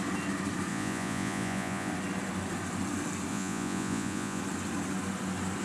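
Kubota DC-70 rice combine harvester's diesel engine running steadily under load as the machine cuts through standing rice.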